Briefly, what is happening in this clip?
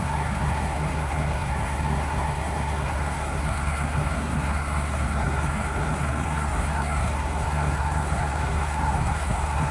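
2008 BMW 550i's 4.8-litre V8 idling steadily at about 1,000 rpm.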